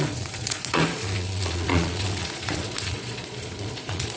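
A folded dosa sizzling in oil and butter on a hot tawa while a spatula is worked under it and flips it over, with a few sharp scrapes and taps of the spatula on the pan about a second apart.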